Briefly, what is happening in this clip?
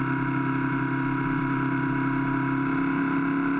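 Aprilia Falco's V-twin engine running steadily at low cruising speed, with wind rush over the bike.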